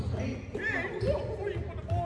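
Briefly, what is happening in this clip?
Basketballs bouncing repeatedly on a hardwood gym floor, with players' voices and short sneaker squeaks, all echoing in a large gym hall.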